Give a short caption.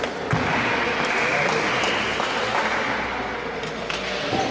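A basketball bouncing on a wooden gym court, a string of sharp knocks ringing in a large hall, under indistinct voices calling out.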